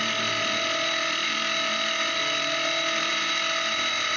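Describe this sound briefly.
Benchtop milling machine running.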